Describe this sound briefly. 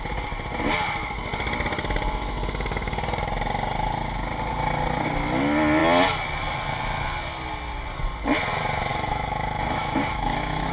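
Dirt bike engine running and revving up and down as it is ridden over rough trail, with clatter from the bike.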